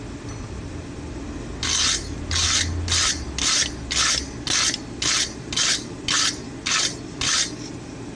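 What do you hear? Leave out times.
Hand file stroked across the hardened steel tip of a center punch made from an old cold chisel.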